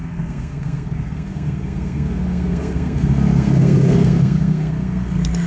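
A vehicle engine running: a steady low hum that swells louder about three and a half seconds in and then eases back.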